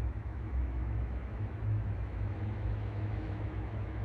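Room tone: a steady low hum with a faint even background hiss.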